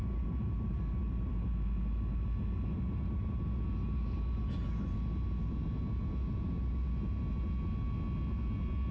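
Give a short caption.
Cabin noise of a Boeing 737 MAX 8-200 climbing after takeoff: its CFM LEAP-1B jet engines and the airflow make a loud, steady rumble with one steady high tone running through it.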